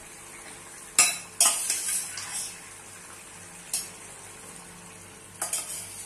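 A metal ladle scraping and clinking against an iron kadai as boiled chickpeas are tipped into the masala gravy, with light sizzling from the hot pan. There are five or so separate short strokes, a second or two apart.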